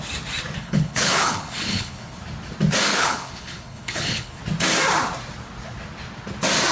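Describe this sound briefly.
Air-powered shop tool run in short bursts.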